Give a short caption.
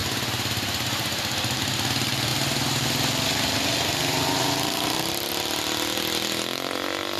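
Road traffic on a wet road: motorcycles and other vehicles going by over a steady low engine hum. Late on, a passing engine rises and falls in pitch as it goes by.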